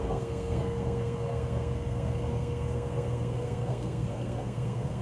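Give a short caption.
Steady running noise heard from inside an elevated train carriage.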